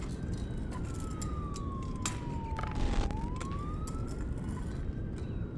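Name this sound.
siren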